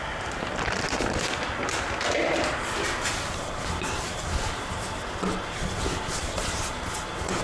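Hands pressing and rolling yeast bread dough into a log on a floured marble countertop: soft rubbing and pressing, a rustle about half a second in, and a couple of sharp taps later on.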